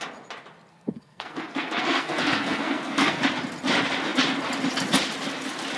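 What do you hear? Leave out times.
Old concrete silo cracking and crumbling as it gives way, a long rumbling stretch full of cracks.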